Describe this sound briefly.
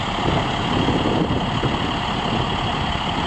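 School bus engine running steadily as the bus approaches and stands idling at its stop.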